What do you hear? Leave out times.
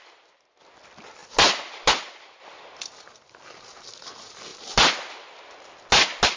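A pistol fired in quick pairs, some thirty shots in all, with short breaks between strings of fire.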